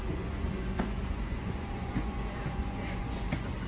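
Queensland Rail SMU 260 electric train heard from inside the carriage as it rolls along a station platform: a steady low rumble of wheels on rail with a couple of sharp clicks. A thin steady whine joins about two seconds in.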